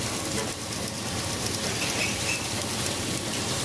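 Steady rushing hiss of shredded refuse-derived fuel falling in a continuous stream, over a steady low hum of the processing plant's machinery.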